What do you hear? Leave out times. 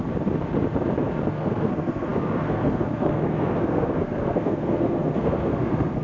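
Motorboat running at speed, its engine and rushing wake water under steady wind buffeting the microphone.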